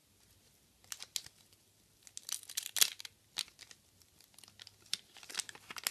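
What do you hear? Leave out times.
Wax paper wrapper of a 1985 Garbage Pail Kids Series 1 sticker pack being torn open and crinkled by hand.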